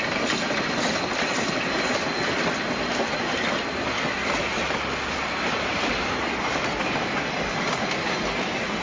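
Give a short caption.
Sierra Railway No. 3, a 4-6-0 steam locomotive, rolling by close up with its wheels and running gear clattering on the rails.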